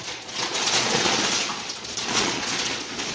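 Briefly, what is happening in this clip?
Wrapping paper rustling and crinkling as a present is unwrapped by hand.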